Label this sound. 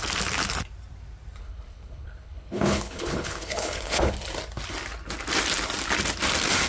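plastic bag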